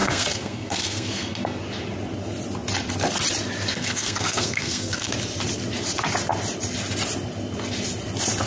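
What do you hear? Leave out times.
Paper rustling as a folded instruction leaflet is unfolded and leafed through by hand, with scattered sharp crackles of the paper and cardboard.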